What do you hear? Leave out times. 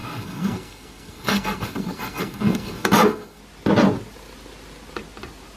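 Kitchen knife chopping boiled shepherd's purse greens on a plastic cutting board.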